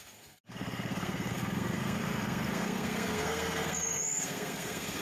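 Vehicle engine running steadily, starting suddenly under a second in, as a Tata school bus approaches close by; a short high squeak sounds about four seconds in.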